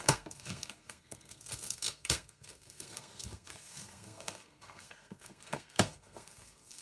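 Clear plastic packing tape being peeled and ripped off a cardboard box: irregular crackling tears, with a few sharp, louder rips.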